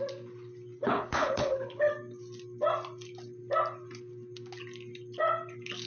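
A dog whining in short, high calls, roughly one a second, over a steady electrical hum. About a second in, a few sharp knocks come from a spoon cracking a balut eggshell.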